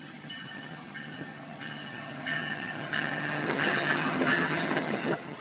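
NJ Transit ALP-46 electric locomotive and its MultiLevel coaches pulling into the station and passing close by, growing louder to a peak about four to five seconds in. High whining tones that shift in pitch in steps sit over the rumble of the wheels on the rails.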